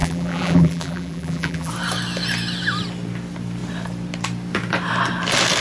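Scattered light clicks and small taps from jewelry and its packaging being handled, with a louder crinkle near the end, over a steady low hum.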